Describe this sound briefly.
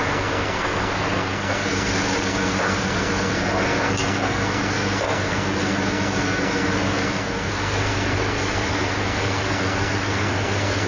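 Steady mechanical hum of a motorised charcoal chicken rotisserie turning its racks, with a few short metal clanks from the wire grill baskets and voices in the background.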